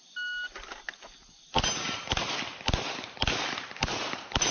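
A shot timer gives one short beep, then a Gen 5 Glock 34 9mm pistol fires six shots about half a second apart. The first shot comes about a second and a half after the beep, and each shot has a short echoing tail.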